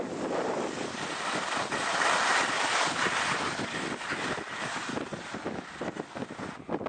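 Wind rushing over the microphone of a camera carried by a skier moving downhill, mixed with the hiss of skis sliding on snow. The rushing is loudest two to three seconds in and turns choppy and gusty near the end.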